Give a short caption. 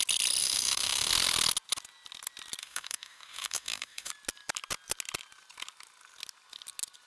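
A dovetail backsaw cutting through hardwood in rasping strokes.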